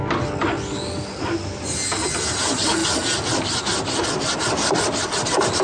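Hand-sanding a carved wooden cabinet with a sanding block: rhythmic back-and-forth rasping strokes, several a second, starting about two seconds in, with a few sharper knocks near the end.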